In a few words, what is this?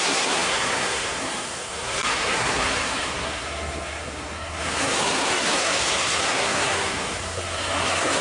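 ocean waves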